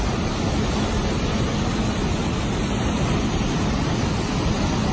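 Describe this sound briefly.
Muddy flash-flood water rushing over a washed-out road embankment: a steady, loud rush of torrent water after heavy rain.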